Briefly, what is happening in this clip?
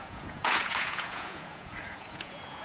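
Rifles firing blank rounds.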